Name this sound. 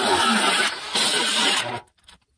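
angle grinder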